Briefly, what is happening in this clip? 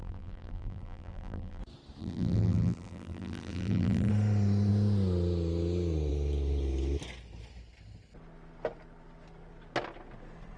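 Daihatsu Hijet Climber mini truck's 660cc engine driving through loose sand.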